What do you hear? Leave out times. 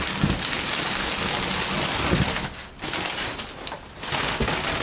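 Crumpled brown kraft packing paper crinkling and rustling as it is pulled out of a cardboard shipping box.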